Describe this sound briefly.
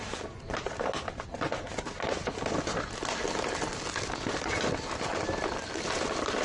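Kraft paper mailer envelope being cut and torn open and handled.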